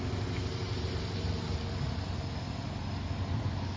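Alexander Dennis Enviro400 double-decker bus pulling away, its diesel engine running with a steady low drone as it moves off.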